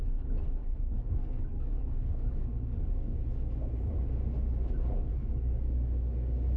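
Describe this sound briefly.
Hyundai excavator's diesel engine running steadily under load, heard from inside the operator's cab, with hydraulic work noise and occasional knocks as the bucket sets rocks in place.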